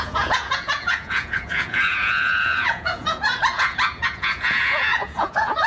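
A person screaming and laughing in fast, choppy peals, with a held high shriek about two seconds in.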